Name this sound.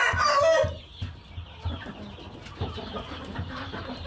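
rooster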